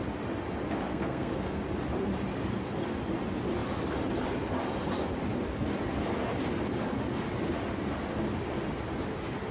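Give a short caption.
Loaded coal train of open hopper cars rolling steadily past at close range, its wheels rumbling and clattering on the rails.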